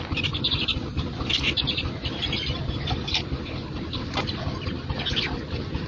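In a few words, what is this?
birds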